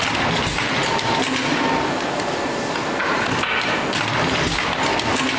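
Semi-automatic double wire binding machine being worked, with paper handled at it: irregular clicks and knocks over a steady workshop noise. A heavier thump comes about half a second in and again about four and a half seconds in.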